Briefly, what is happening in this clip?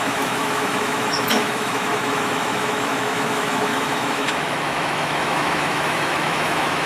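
A fire engine's engine running steadily under a continuous hiss.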